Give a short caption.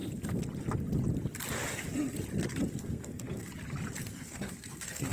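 Wind buffeting the microphone on a boat at sea: an uneven low noise that rises and falls, with a few faint clicks.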